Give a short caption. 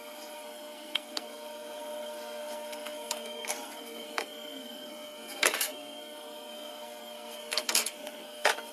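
Workshop machine humming steadily.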